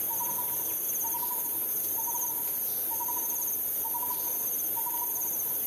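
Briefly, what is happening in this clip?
Forest ambience.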